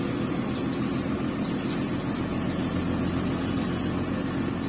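Bus engine running steadily with a low, even hum.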